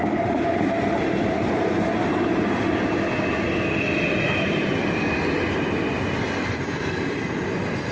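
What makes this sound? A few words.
freight train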